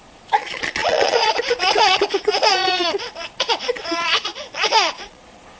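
Infant laughing in a string of high-pitched bursts with pitch swooping up and down, starting about half a second in and stopping near the end.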